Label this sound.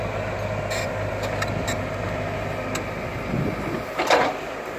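excavator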